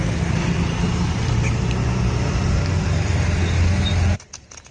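A steady engine hum, like a motor vehicle running nearby, that cuts off abruptly about four seconds in, leaving faint clicks.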